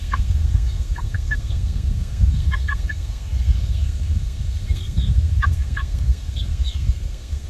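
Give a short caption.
Young meat chickens peeping and chirping in many short, scattered calls over a low rumble.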